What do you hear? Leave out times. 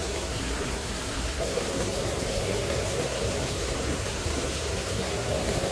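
Steady heavy rain.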